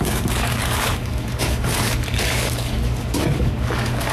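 Rustling and crinkling of plastic and paper wrapping as a handbag is unwrapped by hand, with a light bump about three and a half seconds in.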